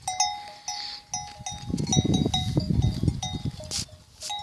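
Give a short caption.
Bells on a grazing flock of sheep clinking and clanking irregularly throughout, with a few low rumbles coming and going.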